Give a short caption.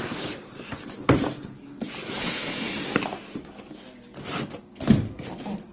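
Sealed cardboard trading-card boxes being handled and restacked on a table: cardboard rustling and sliding.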